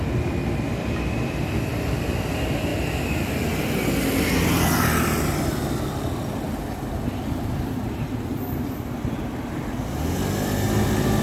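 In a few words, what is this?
tram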